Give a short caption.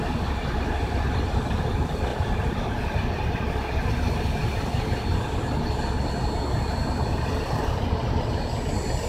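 Steady low rumbling noise with no breaks, and a faint thin high whine that comes and goes.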